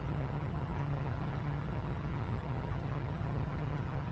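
Congested street traffic, cars idling and creeping along in a jam: a steady noise with a strong low rumble.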